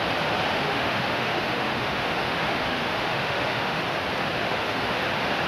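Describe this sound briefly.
Fairly heavy rain falling steadily, an even hiss without breaks or separate drips.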